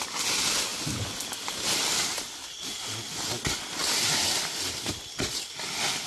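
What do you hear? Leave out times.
A long-handled digging tool striking into forest soil and roots: about six sharp, irregularly spaced blows, with stretches of scraping earth in between.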